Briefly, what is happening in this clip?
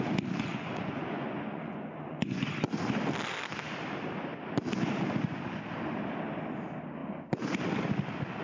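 Piromax Monster 25-shot, 50 mm consumer firework battery (cake) firing shot after shot.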